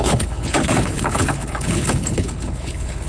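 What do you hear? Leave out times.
Heavy slabs of river ice being shoved into a truck bed, knocking and clinking against the ice already piled there and against the wooden side.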